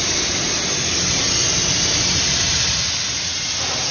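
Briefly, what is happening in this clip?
Steady hiss of air blowing from a ventilation or compressed-air hose inside a ship's hull compartment, used to cool the work space in the heat.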